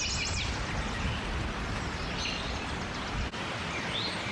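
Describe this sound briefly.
Outdoor ambience with birds calling over a steady background hiss: a few short chirps.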